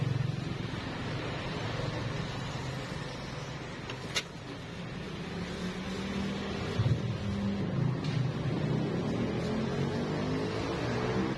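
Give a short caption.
Street traffic with a motor vehicle engine running close by.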